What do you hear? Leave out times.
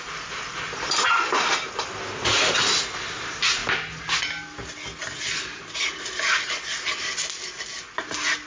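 Small pieces of fat-tail lamb fat sizzling as they render in a hot roaster, with repeated scrapes and knocks against the pan.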